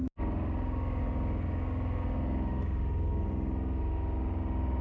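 Fishing boat's engine running steadily, a loud low drone with a faint whine above it, heard close on deck. The sound cuts out completely for an instant about a third of a second in.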